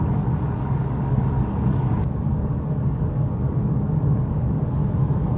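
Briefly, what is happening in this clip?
Steady low road and engine noise of a car driving along, heard from inside the cabin.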